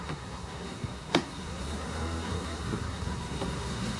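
A wooden rolling pin rolling and knocking on a dough board: a few sharp knocks, the loudest about a second in. From about halfway a low, steady engine hum comes in and grows louder.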